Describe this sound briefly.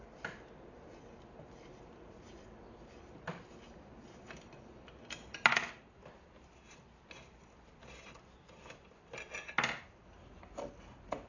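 A bit screwdriver and the metal parts of an old ship's compass being handled on a wooden board: scattered clicks, taps and knocks.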